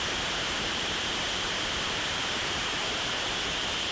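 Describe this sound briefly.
Loud, steady wind noise blasting over the microphone of a camera on a motorcycle at motorway speed, drowning out the engine.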